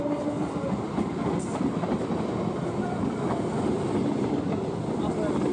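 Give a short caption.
Electric multiple-unit (EMU) local train passing close by at speed. A train horn sounds in two long blasts.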